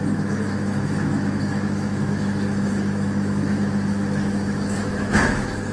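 Aquarium sump system running on its first start-up: a steady pump hum with water flowing and trickling through the sump. Two short, louder rushes come about five and five and a half seconds in.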